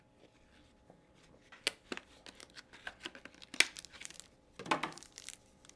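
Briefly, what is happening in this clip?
Trading-card pack wrapper being torn open and crinkled by hand.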